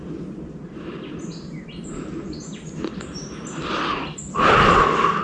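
Bird chirping in a run of short high notes about a second in. It is followed near the end by a louder rushing noise lasting about a second.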